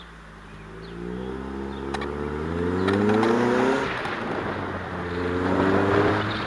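Mazda MX-5 engine accelerating, rising in pitch, with a gear change about three and a half seconds in and a second climb after it. Wind noise on the microphone grows as the car picks up speed.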